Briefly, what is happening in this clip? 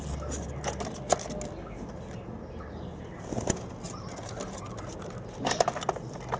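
Three-week-old white dove chicks flapping their wings in the nest, in irregular short bursts of fluttering and rustling.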